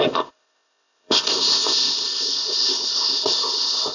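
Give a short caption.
Kitchen handling noises: a run of knocks and clicks as things are moved about.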